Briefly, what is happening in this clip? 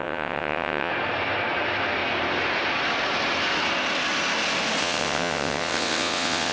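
Boeing 777 twin-engine jetliners on final approach passing low overhead: a loud, dense rush of jet noise in three separate passes, the sound breaking off sharply between them. In the last pass a high engine whine rides over the rush and slides slightly down in pitch.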